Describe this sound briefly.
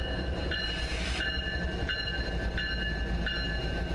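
CSX coal train rolling by. For most of the clip it is a loud, dense rumble mixed with road and wind noise, heard while the coal hoppers are paced from a moving car.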